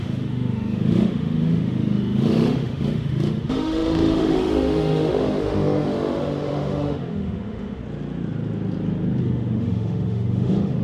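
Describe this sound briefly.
Sanyang (SYM) China scooter engine running through a newly fitted fake Akrapovic exhaust as the scooter is ridden off and back.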